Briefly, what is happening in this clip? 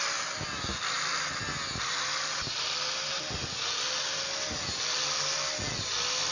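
Electric angle grinder with an abrasive disc cutting short curved grooves into a wooden cricket bat blade.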